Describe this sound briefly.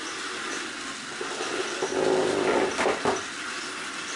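Toy trains being handled, with a few sharp clicks and knocks.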